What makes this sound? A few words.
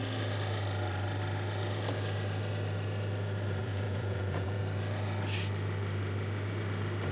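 excavator engine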